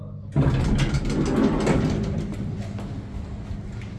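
Elevator doors of an old Hitachi Biru-Ace D sliding open with a mechanical rumble and clatter, starting suddenly about half a second in and easing off after a couple of seconds, over a steady low hum.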